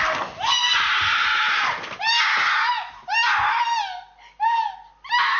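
Wordless human screaming: a string of about six long, high-pitched screams with short breaks between them, the pitch bending at the end of each.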